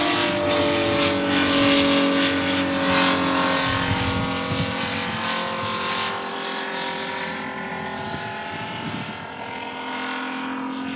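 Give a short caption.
Biplane's propeller engine running through an aerobatic sequence.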